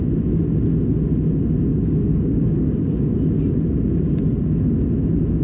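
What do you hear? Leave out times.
Steady cabin drone inside an Airbus A320 in its climb: engine and airflow noise heard as a deep, even rumble with a faint steady hum.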